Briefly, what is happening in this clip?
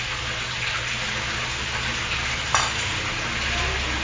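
Spoons and forks clinking and scraping on plates as cake is eaten.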